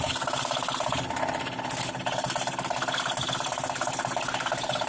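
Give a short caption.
Scroll saw running, its fine blade cutting fretwork in thin plywood with a steady rapid chatter.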